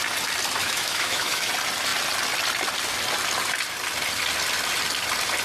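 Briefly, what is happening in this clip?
Steady rain falling, an even, unbroken sound of many drops.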